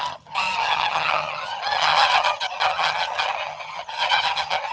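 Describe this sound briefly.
A flock of geese honking, with many calls overlapping.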